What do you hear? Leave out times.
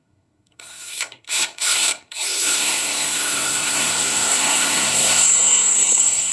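Cordless drill boring through a steel Jeep frame rail: two short trigger blips.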